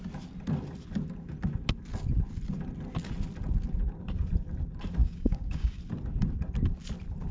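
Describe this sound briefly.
Mattock digging into dry, stony soil: irregular thuds and scrapes as the blade strikes and drags through earth and gravel.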